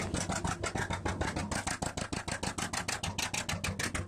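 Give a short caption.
Gardner two-cylinder engine driving the fog horn's air compressor, running steadily with an even, rapid beat.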